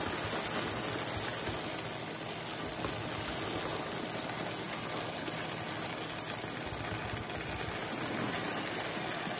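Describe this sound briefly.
Frozen elderberries pouring from a plastic bowl into a plastic zip-top bag.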